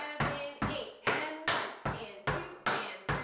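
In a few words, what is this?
tap shoes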